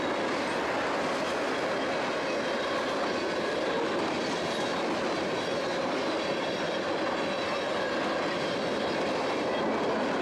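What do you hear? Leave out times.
Freight train's tank cars and flatcars rolling past at close range: wheels running on the rails, loud and steady.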